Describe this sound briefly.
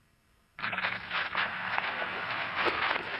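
Police scanner radio recording: a voice transmission buried in heavy static, the words garbled and hard to make out.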